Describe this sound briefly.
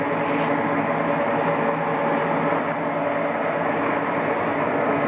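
Cincinnati No. 2 vertical knee mill's power feed running, its motor and feed gearbox driving the table with a steady hum made of several tones.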